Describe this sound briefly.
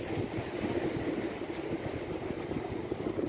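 Rain-swollen river churning into the sea where it meets the surf, with waves breaking on a pebble beach: a steady rush of water that swells and eases as the waves come in.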